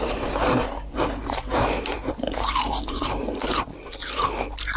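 Freezer frost being bitten and chewed: a dense, irregular run of crisp, icy crunches.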